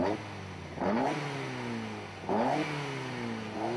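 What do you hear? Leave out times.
Rally car engines.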